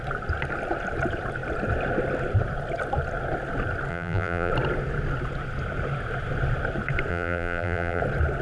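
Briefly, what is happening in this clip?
Muffled underwater noise picked up by a camera in its waterproof housing: a steady rushing hiss and low rumble, with scattered faint clicks.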